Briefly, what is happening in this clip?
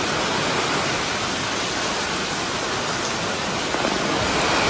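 Steady rain falling, an even, dense hiss that swells a little now and then.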